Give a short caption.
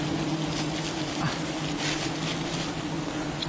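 Honeybees buzzing steadily around an exposed honeycomb, a continuous low hum.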